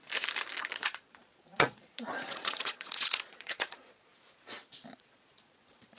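Crinkly plastic wrapper being handled and crumpled, in several irregular bursts of crackling, with a single sharp click about two seconds in.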